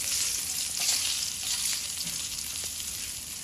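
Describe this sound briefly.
Kingfish fillets frying skin-side down in olive oil in a stainless steel pan, sizzling steadily with a few faint clicks.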